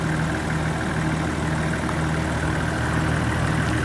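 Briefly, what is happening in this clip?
Toyota Coaster's 1HZ 4.2-litre inline-six diesel idling steadily.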